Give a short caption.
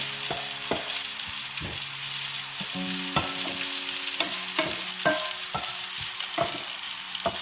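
Oil sizzling steadily as minced ginger, garlic and spring onion sauté in a nonstick frying pan, with a spatula scraping and clicking against the pan.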